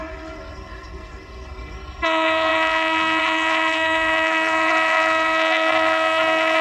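Electric locomotive's air horn: the echoing tail of a short blast dies away, then about two seconds in a long, steady, loud blast begins as the train approaches.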